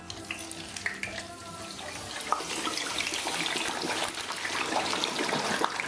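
Hot oil in a Butterball electric turkey fryer sizzling and crackling as a whole raw turkey is lowered into it in its wire basket. The sizzle starts about half a second in and grows steadily louder as the bird goes deeper into the oil.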